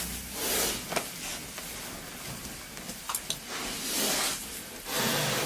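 Wild boar rooting in loose soil with its snout, snuffling in short noisy puffs of breath every second or so, with the soft scrape and crunch of earth.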